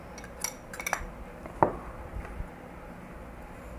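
Light clinks and taps of dishware against a plastic mixing bowl as chopped onion and herbs are tipped in. There are a few small clicks in the first second and a half and a sharper one a little under two seconds in.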